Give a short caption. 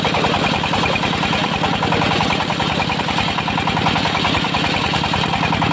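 Diesel-driven circular sawmill running steadily while its blade rips lengthwise through a teak log, sawing it into boards.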